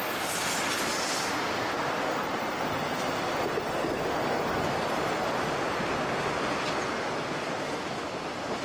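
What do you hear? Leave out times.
Freight train of container wagons passing on the track: a steady roll of wheels on rail that swells and eases as the train goes by, with thin high wheel squeals now and then.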